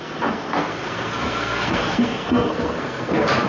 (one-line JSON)
{"title": "Gdańsk, Poland - Most / Bridge 2", "date": "2015-06-08 12:20:00", "description": "Most / Bridge 2 rec. Rafał Kołacki", "latitude": "54.34", "longitude": "18.83", "timezone": "Europe/Warsaw"}